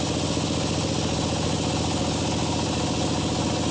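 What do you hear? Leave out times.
Band sawmill running steadily: a constant machine drone with fine, even pulsing and a hiss over it as the band saw blade cuts along a timber beam.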